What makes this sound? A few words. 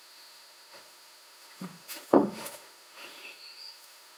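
outdoor ambience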